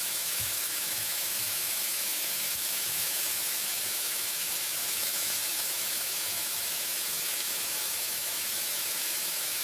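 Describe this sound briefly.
Marinated chicken breast strips sizzling steadily in hot oil in a nonstick frying pan.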